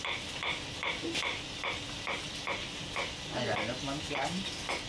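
Kitchen knife slicing garlic cloves on a wooden chopping board: a steady run of sharp knocks, about two and a half a second, as the blade strikes the board.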